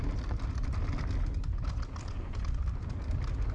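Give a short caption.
Mountain bike descending a dirt trail, recorded on an action camera: wind buffets the microphone in a heavy low rumble, with tyre noise and the frame rattling and knocking over bumps.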